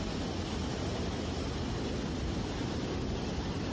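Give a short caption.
Waterfall: water rushing steadily down a rock cascade, an even, unbroken noise.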